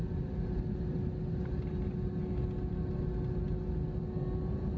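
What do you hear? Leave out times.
Airbus A321 jet engines at takeoff power, heard from inside the cabin: a loud steady rush with an engine tone that slowly rises in pitch as they spool up for the takeoff roll.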